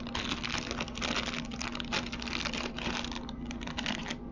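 Clear plastic bag crinkling and rustling as small parts are handled and pulled out of it, with many small sharp crackles; it quietens shortly before the end. A faint steady hum runs underneath.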